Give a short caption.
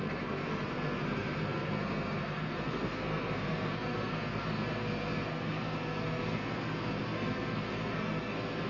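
Land Rover 109's turbo diesel engine, the Td5 five-cylinder from a 2002 Defender, running as the vehicle drives along, heard from inside the cab.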